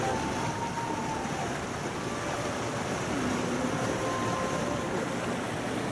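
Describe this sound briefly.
Steady rushing of a rocky mountain stream.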